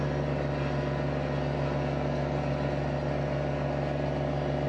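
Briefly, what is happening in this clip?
Kubota BX24 compact tractor's three-cylinder diesel engine running steadily under load while driving a flail mower through grass.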